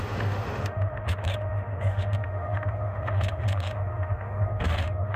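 Bicycle riding on a paved road: a steady low rumble of tyres and rattling, with frequent sharp clicks, and car traffic passing close alongside. A high wind hiss on the microphone stops about half a second in.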